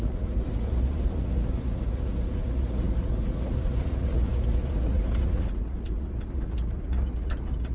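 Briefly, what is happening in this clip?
Light truck's small engine starting and running, heard from inside the cab.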